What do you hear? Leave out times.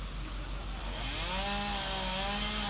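Chainsaw cutting branches up in the tree, its pitch rising and falling as it bites.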